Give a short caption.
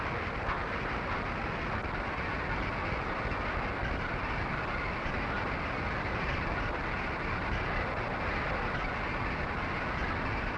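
Steady, even clattering rumble of belt-and-gear factory machinery running.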